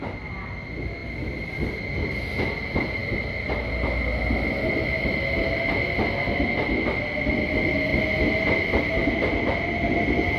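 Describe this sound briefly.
Saphir Odoriko electric express train pulling out and gathering speed past the platform. A steady high whine runs under a lower tone that rises in pitch as it speeds up, with wheels clicking over rail joints. The sound builds.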